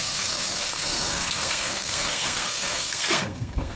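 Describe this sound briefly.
Handheld propane plumbing torch burning with a steady hiss while heating an aluminum foil mast to free a corroded, seized bolt.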